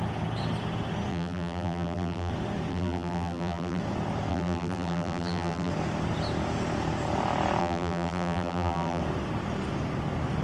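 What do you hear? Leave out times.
Twin-engine jet airliner on its landing approach with gear down: a steady, low engine drone.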